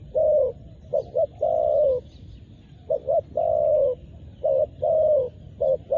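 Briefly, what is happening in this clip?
Dove cooing over and over.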